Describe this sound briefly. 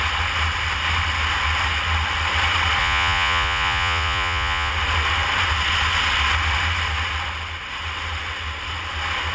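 Heavy wind rush on the microphone from a riding Honda CBR250R motorcycle, its single-cylinder engine running underneath at road speed.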